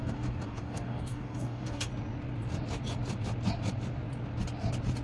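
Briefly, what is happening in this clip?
Silver chain links clinking and ticking softly against a granite countertop while being rubbed with a microfiber cloth, many small irregular ticks and rustles.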